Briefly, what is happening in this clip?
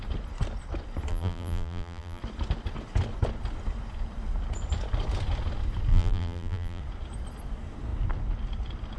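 Mountain bike ridden fast down a dirt trail, heard from the rider's camera: tyres crunching over dirt and stones, and the bike rattling with many sharp knocks over the bumps.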